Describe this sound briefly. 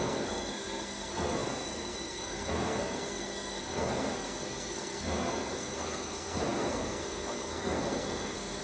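CNC vertical machining center finishing a steel dome with an end mill.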